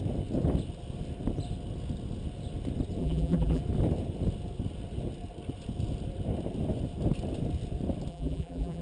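Wind buffeting the microphone of a GoPro riding on a fixed-gear bicycle at speed, mixed with rumble from the tyres on the road. The low rushing surges up and down.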